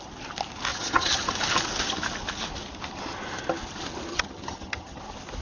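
Footsteps crunching and rustling through dry leaf litter and brush, with scattered snapping clicks of twigs. The crackling is busiest about a second in.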